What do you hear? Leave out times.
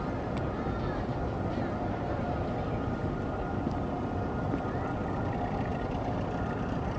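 Steady outdoor night ambience.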